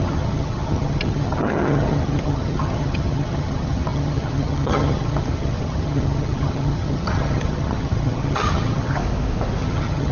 Berlin: Vermessungspunkt Friedel- / Pflügerstraße - Klangvermessung Kreuzkölln ::: 25.04.2012 ::: 01:59
25 April 2012, ~02:00